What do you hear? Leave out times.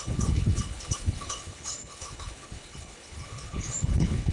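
Wild birds calling.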